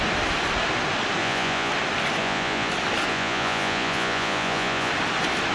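Steady, even rushing of a waterfall, unbroken throughout.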